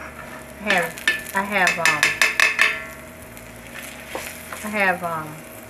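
Slotted metal spatula scraping and clacking against a cast-iron skillet as it is worked under frying pancakes, over a faint sizzle. There are squeaky scraping strokes, and a quick run of sharp metallic clicks about one and a half to two and a half seconds in that is the loudest part.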